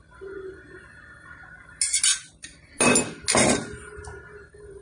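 Metal spoon clinking against a metal cooking pan: a brief scrape about two seconds in, then two sharp clinks about half a second apart, the first the loudest, each with a short ring.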